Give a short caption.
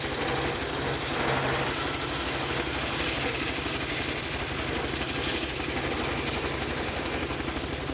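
Homemade engine-driven circular sawmill ripping a very hard log lengthwise: the engine runs steadily under the noise of the blade cutting.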